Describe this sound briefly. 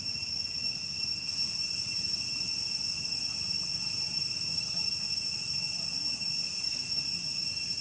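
Insects droning in a steady, high-pitched chorus over a low rumble of background noise.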